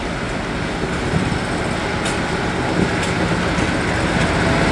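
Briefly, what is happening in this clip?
Colas Rail Freight Class 56 diesel-electric locomotive 56051, with its Ruston-Paxman 16-cylinder engine, approaching and passing beneath.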